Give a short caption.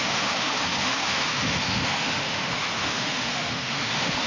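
Steady seaside noise: surf washing on the shore, mixed with wind on the microphone.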